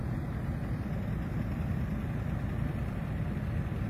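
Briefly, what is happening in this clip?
Excavator diesel engines running steadily.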